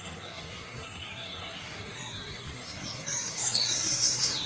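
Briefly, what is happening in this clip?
Small birds chirping and trilling, with rapid high twitters coming and going throughout, over a steady low background hum.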